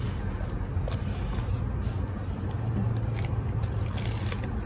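Hands handling a leather sling bag and clipping on its metal snap-hook strap: scattered small clicks and rubbing over a steady low hum.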